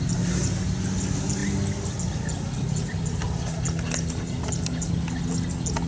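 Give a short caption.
Rice-field ambience: a steady high whine with many faint, quick high chirps throughout.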